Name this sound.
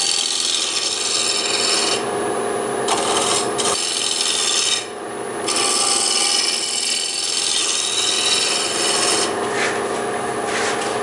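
wood lathe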